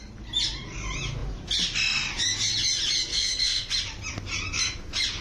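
Sun conures and other caged parrots screeching: harsh squawks overlapping one after another, with a couple of brief lulls.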